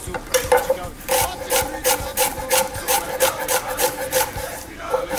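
Chef's knife slicing an onion into thin slices on a wooden cutting board. The blade strikes the board in a steady run of cuts, about three a second.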